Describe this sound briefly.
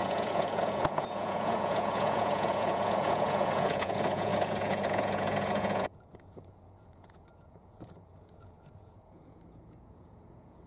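Bench pillar drill running steadily while a 2.5 mm bit drills out a small nut, ready to be tapped for an M3 thread.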